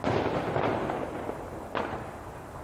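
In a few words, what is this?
fireworks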